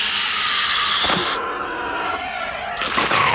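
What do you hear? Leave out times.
Struggle with a captured wight: the undead creature snarls and screeches amid sharp thuds and scuffling.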